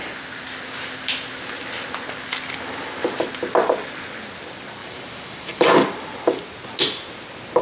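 The gearmotor and its speed controller run with a faint steady hum that stops about four and a half seconds in. Then come several sharp clicks and knocks, the loudest about five and a half seconds in and near the end, as the speed controller's knob and direction switch are worked by hand.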